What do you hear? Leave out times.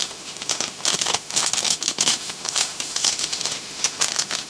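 Thin, translucent pattern paper being pulled and torn away from tailor's-tack threads on fabric.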